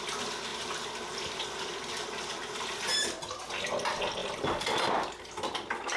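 Kitchen sink faucet running, water splashing into the sink. Several knocks and clatters of kitchenware on the counter come in the last couple of seconds.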